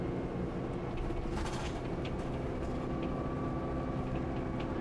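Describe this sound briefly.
Dennis Dart SLF bus engine heard from inside the passenger saloon.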